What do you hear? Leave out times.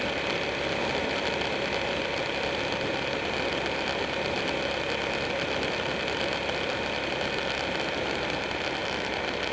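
Buell 1125R's V-twin engine running steadily while riding at road speed, mixed with a constant rush of wind and road noise, heard from a camera mounted on the moving motorcycle.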